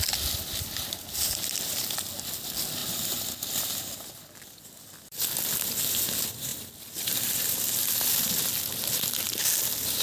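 Rustling and crinkling noise with many small clicks, falling away for about a second near the middle and then returning abruptly.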